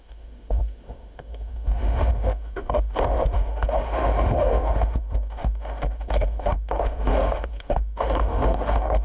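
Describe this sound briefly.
Underwater noise heard through a GoPro's waterproof housing: a muffled low rumble of moving water with scattered knocks and clicks.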